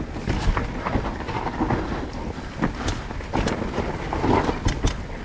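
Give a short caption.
Mountain bike descending a rough dirt trail at speed: wind buffets the microphone while the bike rattles, with many short knocks from bumps along the way.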